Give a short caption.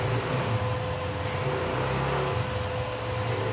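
Manual argon (scratch-start TIG) welding arc powered by a MultiPro MMA 120 G-KRK inverter welder: a continuous hiss and buzz carrying a constant high hum, with an uneven low rumble underneath.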